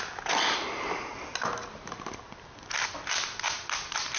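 A couple of knocks and rustles as packaging is handled, then, from about three seconds in, a quick run of sharp plastic clicks, about three a second, as the layers of a QiYi 5x5 puzzle cube are turned.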